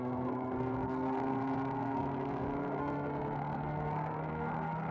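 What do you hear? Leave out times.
Race-prepared Toyota Celica's 5S-FE four-cylinder engine running hard, heard from inside the cockpit.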